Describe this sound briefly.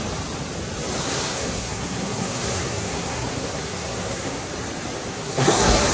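Heavy king-tide surf breaking and washing against a concrete sea wall, with wind buffeting the microphone.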